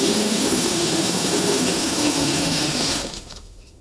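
Kitchen tap running hard into a stainless steel sink that is partly filled, the stream splashing into the pooled water. The flow stops suddenly about three seconds in as the tap is turned off.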